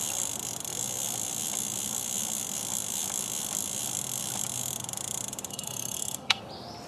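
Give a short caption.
Steady high-pitched chirring of insects, such as crickets or cicadas, in summer woodland.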